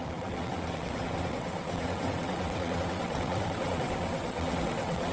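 Carbureted gasoline car engine running steadily at idle on glow plugs in place of spark plugs: the mixture is being lit by the hot plug tips and by detonation rather than by a spark, which the crew calls hot bulb ignition.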